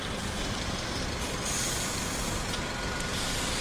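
Steady street background noise: a broad traffic rumble and hiss, even throughout.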